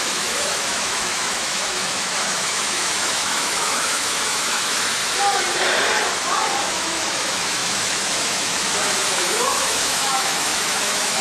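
Steady rush of falling water from a waterfall feature, with faint voices mixed in.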